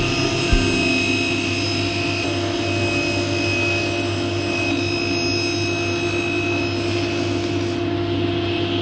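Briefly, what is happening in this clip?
Table saw running with a steady hum while ripping a glued-up panel of laminated plywood (formply) strips.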